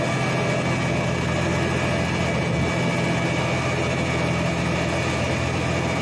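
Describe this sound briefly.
Fire engine's motor running steadily.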